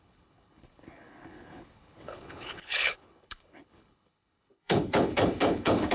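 A hand tool rasping on wood. After some faint scraping and a single click, a quick run of about eight sharp rasping strokes, roughly six a second, comes a little over four and a half seconds in.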